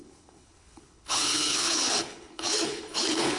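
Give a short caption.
Bosch GSB 120-LI 12 V cordless drill driver driving a screw into a wooden board with a Phillips PH2 bit.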